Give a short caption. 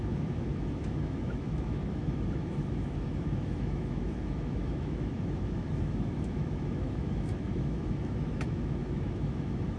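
Steady cabin noise of a jet airliner in cruise: an even, unbroken rushing drone from the engines and the airflow over the fuselage.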